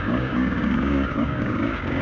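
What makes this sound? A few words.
motorcycle engine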